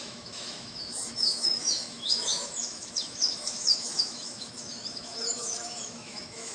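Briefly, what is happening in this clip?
Small songbirds chirping and twittering.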